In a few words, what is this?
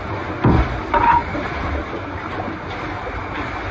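handling noise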